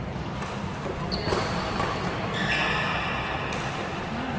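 Badminton rally: sharp racket strikes on the shuttlecock a little over a second in and again near the end, over a steady low hall hum, with a brief high squeak in the middle, typical of court shoes on the floor.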